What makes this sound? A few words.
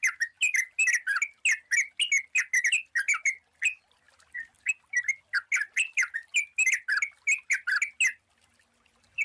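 bulbul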